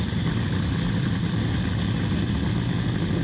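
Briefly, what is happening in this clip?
A loud drag-racing engine idling nearby.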